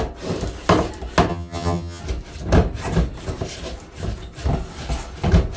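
A hand pressing and patting raw ground beef into a frying pan to flatten it into one large patty, the pan knocking and rubbing with each press: about a dozen irregular knocks.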